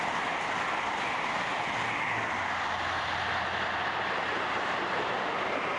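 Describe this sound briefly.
East Coast express train passing through the station at speed: a loud, steady rush of wheels on rail and air.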